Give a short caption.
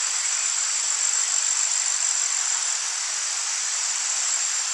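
Woodland ambience of insects trilling steadily in a high, even tone over a faint background hiss.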